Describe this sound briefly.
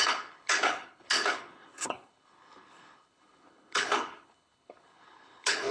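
Metal clicking and clinking as a Mercruiser sterndrive's upper housing is worked down onto the lower unit's studs and shaft splines.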